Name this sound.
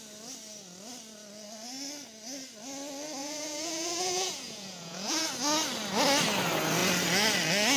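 RC car engine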